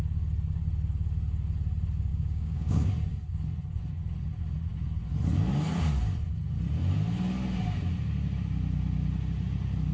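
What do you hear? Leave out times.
TVR Tuscan's straight-six engine running, blipped up and down a couple of times.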